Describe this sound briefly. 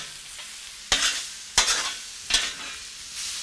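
Beef, tomatoes and chow mein noodles sizzling on a hot flat-top griddle as they are tossed and mixed.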